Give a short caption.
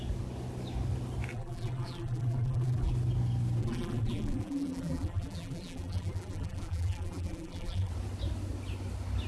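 A low-flying Cessna light aircraft drones overhead with a steady engine-and-propeller hum.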